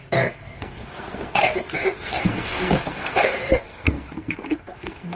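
A person coughing a few times in short rough bursts, with a sharp click a little under three and a half seconds in.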